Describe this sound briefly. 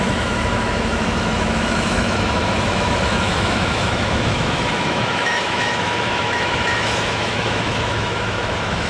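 Freight train passing: a Freightliner Class 66 diesel locomotive hauling empty container flat wagons, its wheels clattering over the rail joints.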